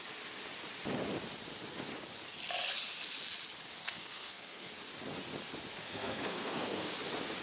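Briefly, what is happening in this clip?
Shelled corn pouring from a truck's hopper into a grated dump pit.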